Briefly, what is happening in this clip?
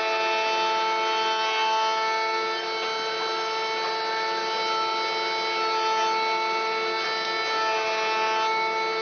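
A machine running steadily, with a whine made of several fixed tones that holds unchanged throughout.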